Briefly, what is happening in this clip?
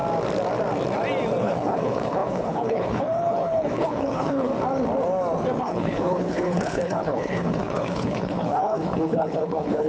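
Several 6–7 horsepower ketinting long-tail racing boat engines running at full throttle together, a dense droning whine whose pitches keep bending up and down as the boats race past.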